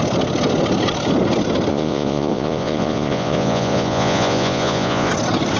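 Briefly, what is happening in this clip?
Diesel locomotive running as it hauls a passenger train past.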